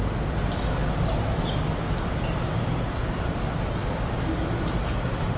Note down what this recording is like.
The most beautiful urban garden. Mango, Passion Fruit, Coconut and Papaya Trees. Dogs, Cats, Tortoises, Turkeys and Chickens, and of course the ambience of Brazil.